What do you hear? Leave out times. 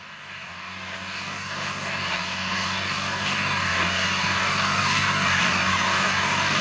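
A John Deere 8410 tractor's six-cylinder diesel runs steadily under load, pulling a New Holland BB9080 big square baler that is working through corn stalks, with the baler's machinery clattering along with the engine.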